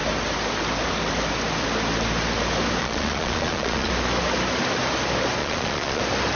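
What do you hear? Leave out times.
Water splashing steadily over a small rocky cascade in a shallow creek.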